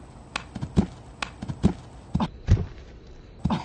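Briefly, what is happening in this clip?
Soft thuds and footfalls of a barefoot person on grass during a backflip attempt.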